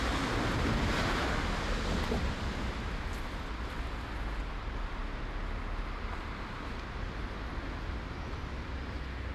Ascolto il tuo cuore, città. I listen to your heart, city. Several chapters **SCROLL DOWN FOR ALL RECORDINGS** - Another morning far walk AR with break in the time of COVID19 Soundwalk
"Another morning far walk AR with break in the time of COVID19" Soundwalk
Chapter LXIX of Ascolto il tuo cuore, città. I listen to your heart, city
Thursday May 7th 2020. Walk to a borderline far destination: round trip. The two audio files are joined in a single file separated by a silence of 7 seconds.
first path: beginning at 7:40 a.m. end at 8:08 a.m., duration 28’14”
second path: beginning at 10:05 a.m. end al 10:41 a.m., duration 35’51”
Total duration of audio file: 01:04:13
As binaural recording is suggested headphones listening.
Both paths are associated with synchronized GPS track recorded in the (kmz, kml, gpx) files downloadable here:
first path:
second path:
Torino, Piemonte, Italia, 7 May